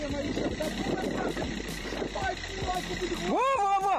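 Men in an outdoor protest crowd talking over one another against a steady background noise, with one man letting out a loud, drawn-out shout that rises and falls in pitch near the end.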